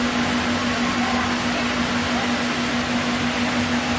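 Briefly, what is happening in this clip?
Steady mechanical hum: one constant low tone over an even rushing noise, with no change throughout.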